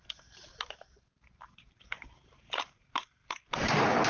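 Scattered small plastic clicks and taps of a hazard-flasher unit, its wiring plugs and packaging being handled. About three and a half seconds in, a sudden loud rush of dense noise cuts in and keeps going.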